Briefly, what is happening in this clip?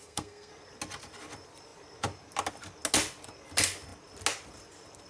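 Plastic laptop keyboard being fitted back into the palmrest of a Dell Vostro laptop and pressed into place.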